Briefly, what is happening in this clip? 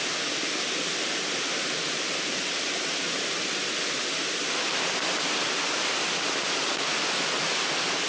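Steady rush of Kirindi Ella waterfall, thin streams of water running down and splashing over a broad rock face. The flow is low, with little rain lately.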